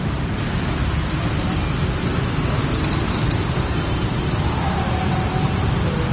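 Steady street traffic noise: a continuous low rumble of passing motor vehicles.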